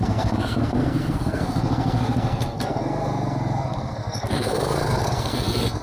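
Motorcycle engines idling, with a steady pulsing beat, and an abrupt change in the engine sound about two seconds in.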